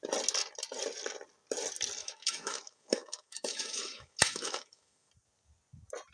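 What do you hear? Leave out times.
Hard palm kernels rattling and scraping against a metal pot as a hand stirs them, in quick irregular strokes.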